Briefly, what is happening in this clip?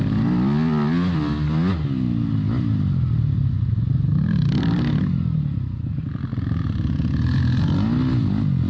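Yamaha YZ250FX single-cylinder four-stroke dirt bike engine being ridden hard, its pitch rising and falling over and over as the throttle is opened and shut and the gears change, with some clatter from the bike over the rough trail.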